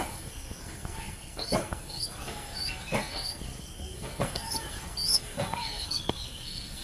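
Birds calling: many short, high chirps, with about half a dozen lower calls in between that drop in pitch.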